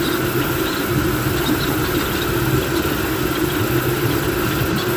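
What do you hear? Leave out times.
Voron V2.4 CoreXY 3D printer running a fast print: steady whir of its cooling fans under the hum of the stepper motors driving the toolhead.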